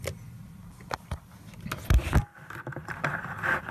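Handling noise: a few faint clicks, then two heavy thumps about two seconds in, a quarter second apart, followed by soft rustling as the camera and recording device are moved.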